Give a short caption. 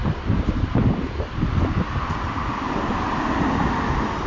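Wind buffeting the microphone in gusts over street ambience.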